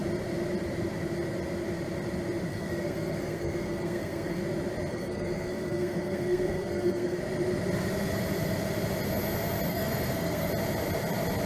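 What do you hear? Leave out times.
Swiwin 170B model turbine jet engine heard from on board the jet in flight, over rushing air.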